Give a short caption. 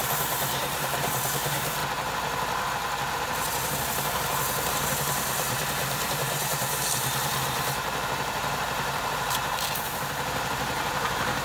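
Ryobi bench belt-and-disc sander running with a steady motor hum.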